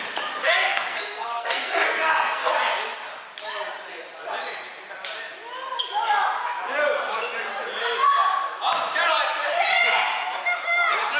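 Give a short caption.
Indoor volleyball being played in a gymnasium: players' voices calling and talking, with repeated sharp smacks of hands on the ball and other sharp knocks, echoing in the large hall.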